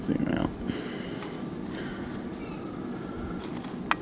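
Stainless steel chainmail rings of a box-weave chain clinking and jingling softly as the chain is flexed and folded in the hand, with a few scattered light clinks, one about one and a half seconds in and a small cluster near the end.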